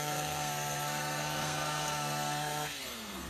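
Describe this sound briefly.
Two-stroke engine of a gasoline hedge trimmer running at full throttle while its blade cuts through a hedge.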